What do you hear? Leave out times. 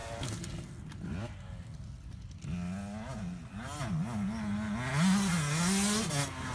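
Motocross dirt bike engine revving up and dropping back again and again as it is ridden hard.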